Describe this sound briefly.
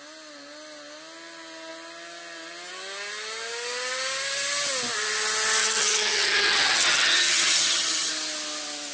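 Honda CBR250RR motorcycle exhaust as the bike accelerates past at high revs.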